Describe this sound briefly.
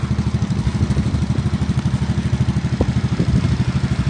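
Motor vehicle engine running close by in street traffic.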